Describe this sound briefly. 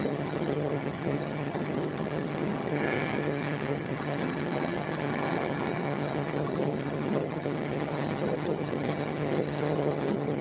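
Sanyo 5000-series electric train running steadily at line speed, heard inside the cab: a continuous rolling noise of wheels on rail, with wheels clicking over rail joints.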